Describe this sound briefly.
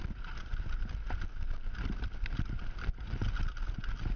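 Mountain bike descending a rough dirt trail at speed: a constant rumble of tyres over the ground, with frequent rattles and knocks from the bike as it goes over bumps.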